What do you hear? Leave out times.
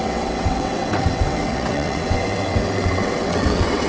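Electric stand mixer running steadily as it beats cheesecake batter.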